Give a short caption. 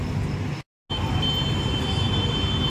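Road traffic at a busy street checkpoint: a steady rumble of motorbike and auto-rickshaw engines with people talking and a few short horn toots.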